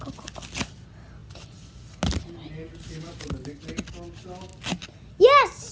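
Packaging of a Pokémon card pack being torn open by hand: a few short, sharp rips with crinkling, the loudest about one and a half seconds in. A child's loud vocal cry comes near the end.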